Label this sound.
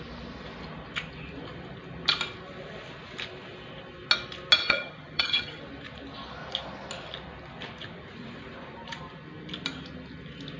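spoon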